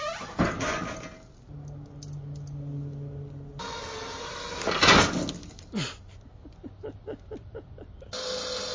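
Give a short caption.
A motor whining in stretches, probably a cable winch pulling heavy log halves over through a snatch block, with clanks and knocks of chain and steel. The sound stops and starts abruptly in short pieces.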